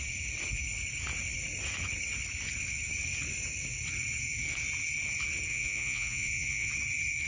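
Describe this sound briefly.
Night chorus of crickets and other insects: several steady high-pitched trills layered together.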